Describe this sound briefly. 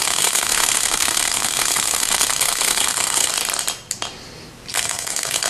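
Six-cylinder rotary Ringbom Stirling engine running with a rapid, steady clicking from the displacers being driven back and forth as the pistons work against them.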